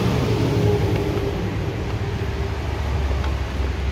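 Steady low engine rumble, with a faint hum that fades out about halfway through.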